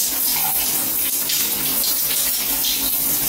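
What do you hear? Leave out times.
Water from a waterfall shower head spraying steadily and splashing over hands held in the stream and cupped to catch it.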